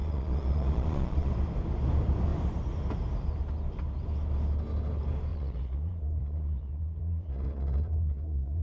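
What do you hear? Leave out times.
Steady low rumble and hiss heard inside the closed bubble hood of a Doppelmayr chairlift chair riding up the line.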